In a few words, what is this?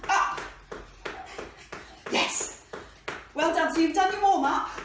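footsteps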